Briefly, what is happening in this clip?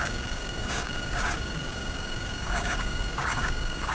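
Pencil scratching on paper in short irregular strokes as lines, a capacitor symbol and a few characters are drawn and written.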